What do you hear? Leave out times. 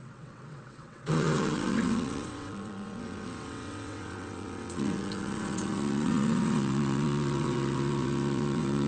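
Siemens EQ.300 automatic coffee machine running its pump with water flowing into the jug.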